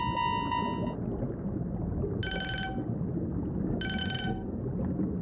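Japanese-style railroad crossing warning bell (kan-kan) dinging rapidly, about three strikes a second, stopping just after a second in. Then three separate short bell-like dings about a second and a half apart, over a steady low rumble.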